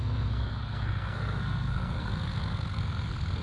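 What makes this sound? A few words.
floatplane engine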